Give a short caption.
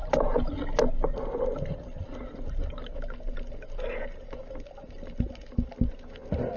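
Underwater noise picked up by a camera in a waterproof housing on a speargun: moving water with a steady low drone and scattered sharp clicks.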